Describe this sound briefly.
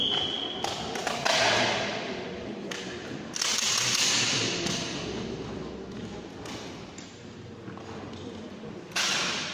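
Metal parts of a firearm being handled by feel: a few sharp clacks and knocks.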